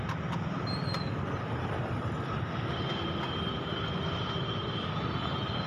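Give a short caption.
Dense motorcycle traffic crawling along: many small engines running together in a steady din, with a steady whine and short, high-pitched squeals and beeps scattered through it.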